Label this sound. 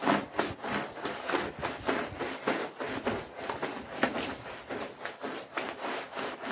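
broom scrubbing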